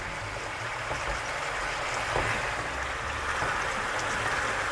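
Chicken pieces sizzling steadily in olive oil and white wine in a metal roasting tray over a gas burner, browning before going into the oven, with a few faint clicks as the pieces are turned with a fork.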